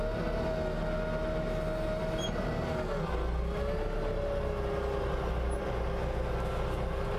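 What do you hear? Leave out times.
Jungheinrich forklift running while it reverses and manoeuvres.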